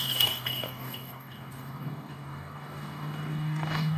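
Steel chains of a disc golf basket jangling as a putted disc strikes them, a sudden metallic rattle that rings and fades over about a second. The disc does not drop in: it is held up in the chains and falls out to the ground.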